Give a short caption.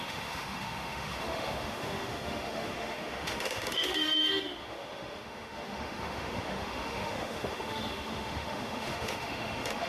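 Road noise of a vehicle driving through city traffic, with a steady whine that dips slightly in pitch as it slows.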